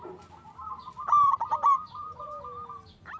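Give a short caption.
Zebra dove (local perkutut) singing: a repeated cooing phrase of fast stuttering notes.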